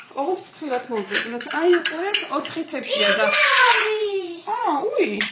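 Small ceramic plates clinking against each other as they are handled and stacked, with voices talking over the clinks throughout.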